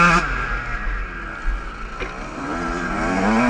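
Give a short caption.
Motocross dirt bike engine, heard from on board, revving up and dropping back again and again as it is ridden hard around the track, over a steady wind rumble on the microphone, with a few sharp knocks from the bumps.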